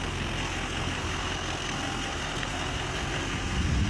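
Ford F-250 pickup's engine idling steadily as the truck creeps along slowly on grass, with a louder low rumble near the end.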